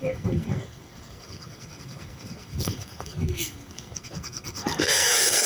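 Colored pencil scratching faintly across a coloring-book page. About five seconds in, a loud rushing noise close to the microphone swells up and is the loudest sound.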